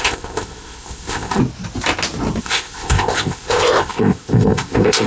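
Irregular footsteps and knocks on wooden stairs and flooring in a small wood-panelled space, several in quick succession.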